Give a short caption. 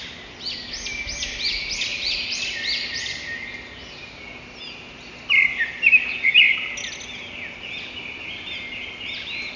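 Songbird singing.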